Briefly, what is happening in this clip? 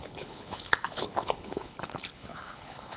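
Close-miked eating of cotton candy: a steady, irregular run of short mouth clicks and smacks as the spun sugar is chewed.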